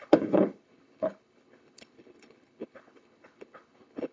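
Loud rustling clatter at the start and a shorter one about a second in, then scattered faint clicks and taps as a hot sauce bottle is handled and shaken over fried catfish.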